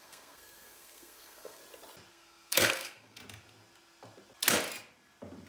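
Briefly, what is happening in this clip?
Workshop power-tool sounds.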